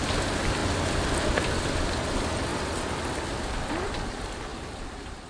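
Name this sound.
locust swarm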